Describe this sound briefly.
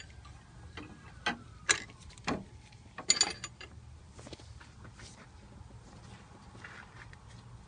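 Hand tools clinking and clicking on engine parts as a wrench is worked onto the serpentine belt tensioner.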